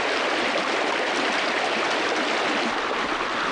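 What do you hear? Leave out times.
Fast-running stream water rushing steadily, a loud, even wash of noise with no distinct splashes.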